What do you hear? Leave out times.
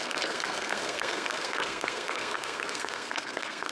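Audience applauding.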